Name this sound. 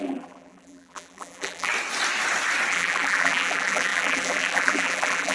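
audience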